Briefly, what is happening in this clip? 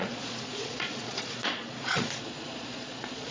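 Kitchen clatter: about half a dozen sharp clinks and knocks of kitchenware being handled, over a steady machine hum.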